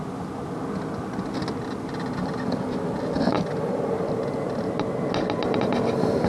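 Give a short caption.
Sharp clicks and knocks inside a small boat over a steady low hum.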